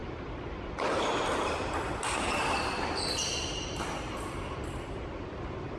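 Two loud bangs about a second apart, each ringing on briefly in a large hall, followed by several short high squeaks.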